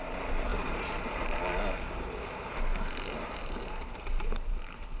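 Dirt bike engine being ridden hard, its pitch rising and falling as the throttle is worked, over heavy wind buffeting on the microphone, with a few sharp knocks.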